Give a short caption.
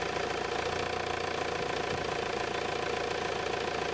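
Volkswagen Sharan's 1.9 TDI four-cylinder turbodiesel idling steadily, with a steady whine from its power steering pump. The pump had gone noisy from low fluid through a leak and has just been topped up with ATF. The owner says something is evidently wrong with the pump.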